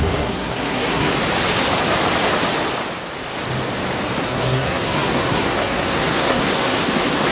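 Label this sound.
underwater surf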